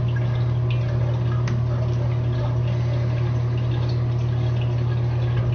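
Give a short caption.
Steady low hum with faint drips of water in a bathtub.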